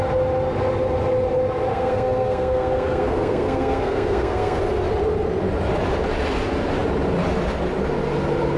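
Kelana Jaya Line LRT train running: a constant rumble with several steady whining tones that shift in pitch about halfway through.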